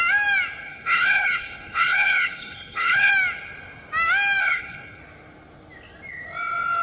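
Peacock calling: five short, loud calls, each rising and falling in pitch, about one a second, then after a pause of about two seconds a longer, level call near the end.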